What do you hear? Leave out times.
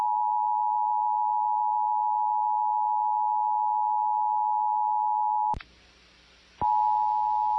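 Emergency Alert System two-tone attention signal from an FM broadcast, a loud steady tone.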